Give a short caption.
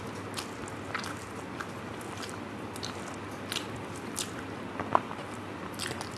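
Close-up eating sounds of a mouthful of rice and curry.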